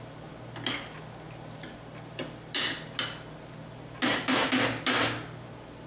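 Metal spoon clinking against glass custard cups while stirring a thick creamy filling: scattered sharp clinks, with a quick run of four about halfway through.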